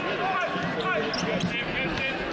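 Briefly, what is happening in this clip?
Court sound from a basketball game: a ball bouncing on the hardwood floor, with voices in the arena underneath.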